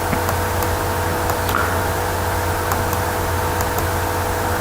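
A soft computer-mouse click a little under two seconds in, over a faint, steady electrical hum.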